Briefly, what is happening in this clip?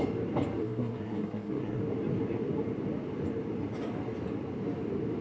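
Passenger train running along the line, heard from inside the coach: a steady low rumble of the wheels on the rails.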